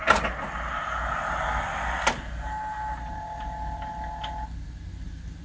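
Sony CDP-CE375 five-disc CD changer's tray mechanism opening: a click, then about two seconds of motor whirring as the tray slides out, ending in a clunk. A faint steady whine with light ticks follows, and there is one more click near the end.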